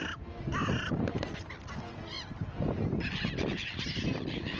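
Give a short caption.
Geese honking.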